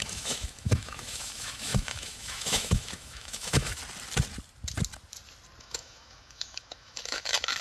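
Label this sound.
chopping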